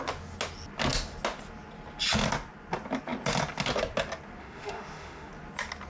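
A blender motor spinning down at the start, then a scattered series of sharp clicks and knocks of kitchenware being handled, the loudest about two and a half seconds in.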